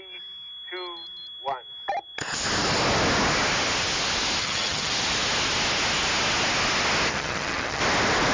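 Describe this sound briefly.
Onboard sound of a high-power rocket flight on a CTI J285 motor.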